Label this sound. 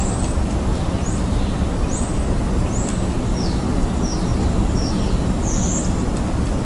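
bird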